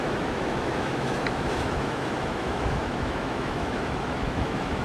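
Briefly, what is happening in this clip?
Steady wash of sea surf and wind, an even noise with no distinct events.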